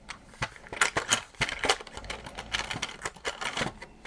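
Small hard plastic pieces being handled, a quick irregular run of light clicks and rustles.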